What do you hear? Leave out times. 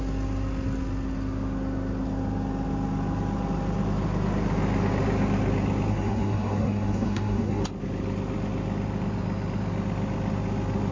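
Dynapac SD2500CS asphalt paver's diesel engine running steadily.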